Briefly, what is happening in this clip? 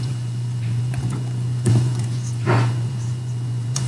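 Computer keyboard being typed on: scattered key clicks in short irregular clusters. A steady low hum runs underneath.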